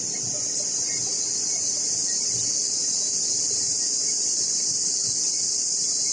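Steady, high-pitched chirring of an insect chorus, such as crickets, with a few short sharp clicks, the loudest about half a second in.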